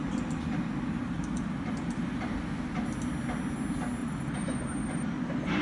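Epson L385 inkjet printer running a head-cleaning cycle: a steady low whir with faint light ticks, and a brief louder rustle near the end.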